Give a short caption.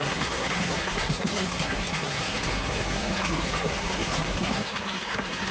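Water running steadily from a garden fountain into a pond, an even splashing noise with a steady low hum beneath it.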